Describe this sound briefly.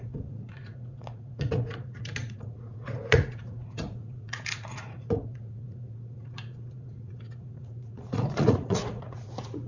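Plastic Lego bricks clicking and rattling as pieces are handled and pressed together, in scattered bursts of sharp clicks with quiet stretches between.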